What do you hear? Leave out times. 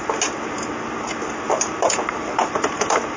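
Irregular plastic clicks and light knocks as hands handle and open the plastic case of a Pennwood Numechron model 770 clock.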